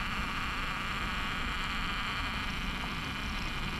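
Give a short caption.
Camcorder zoom motor whirring steadily as the lens zooms out, over a low rumble.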